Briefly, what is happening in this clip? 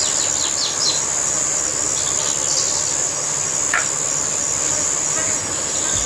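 Countryside ambience: a steady high-pitched insect drone, cricket-like, under frequent chirps and short calls of several songbirds.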